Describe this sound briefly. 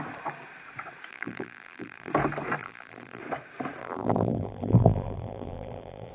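Irregular knocks, bumps and handling noises on a kayak as a large corvina is lifted and held up on board.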